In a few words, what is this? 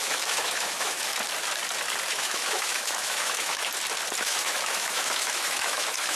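hail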